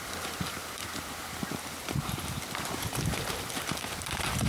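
Hoofbeats of a paint horse on arena sand: soft, dull thuds that grow louder near the end as the horse comes close.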